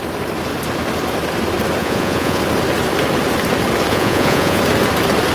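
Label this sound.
car fan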